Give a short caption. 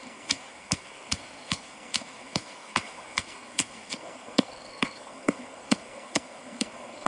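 Pestle pounding red chilies in a stone mortar.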